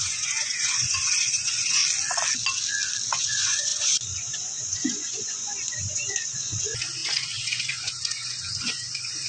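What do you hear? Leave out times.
Chopped vegetables sizzling as they fry in a miniature clay pot over a small wood fire, with a steady hiss throughout. A metal spoon stirs them, clicking and scraping against the clay many times.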